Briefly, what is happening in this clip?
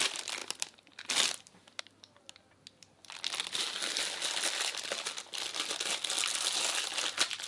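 Thin clear plastic produce bag crinkling and rustling as radishes are worked out of it by hand.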